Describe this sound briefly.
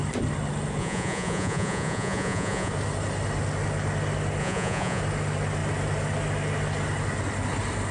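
A faint low rumble.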